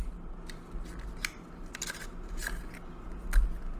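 A small cardboard lipstick box and its tube being handled and opened by hand: scattered light clicks and rustles with low handling thuds, the heaviest about three and a half seconds in.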